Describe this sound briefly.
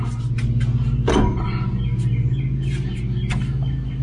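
Heavy-truck transmission being pushed and worked against the bellhousing to seat it on a new clutch.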